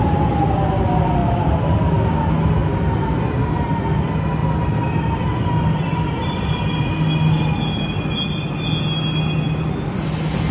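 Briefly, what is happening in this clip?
Milan Metro Line 3 train pulling into the station and braking to a stop. A steady low rumble runs under a motor whine that falls in pitch as it slows.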